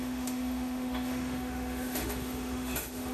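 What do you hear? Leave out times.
Hand file scraping over an aluminium motorcycle wheel hub casting clamped in a bench vise, with short metal clicks and clinks. A steady machine hum runs underneath and changes pitch a few times.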